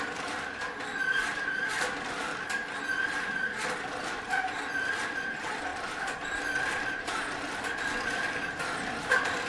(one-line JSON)
{"title": "Morning Star Ridge, Lamy, NM, USA - Squeaky Windmill Pumping Water in a New Mexico Desert", "date": "2020-02-20 13:00:00", "description": "Listen to this giant old rusty windmill speed up and slow down as the wind helps it pump water for thirsty cattle in this gorgeous high desert of New Mexico.", "latitude": "35.47", "longitude": "-105.93", "altitude": "1939", "timezone": "America/Denver"}